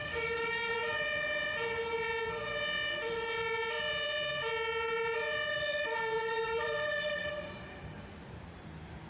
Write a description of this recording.
At U Pankstraße, crossroads Prinzenallee Badstraße. [Hi-MD-recorder Sony MZ-NH900 with external microphone Beyerdynamic MCE 82]